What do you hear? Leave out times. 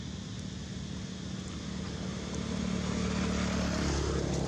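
A motor vehicle driving past.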